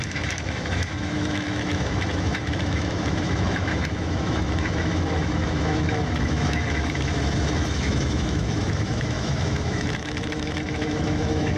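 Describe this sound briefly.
Studebaker M29C Weasel's six-cylinder engine running steadily as the tracked vehicle drives, heard from on board, with constant rattling and clicking from the tracks and body.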